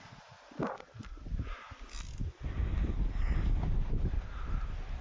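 Riding noise from a bicycle on an asphalt road: a sharp mechanical click about half a second in, then a low rumble building from about two and a half seconds in.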